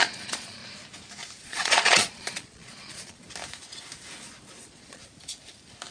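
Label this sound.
foam wrap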